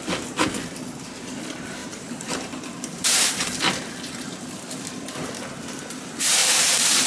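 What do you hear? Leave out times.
Kitchen handling sounds as raw pork belly slices and cabbage leaves are laid into an enamel stockpot: scattered knocks and clinks against the pot.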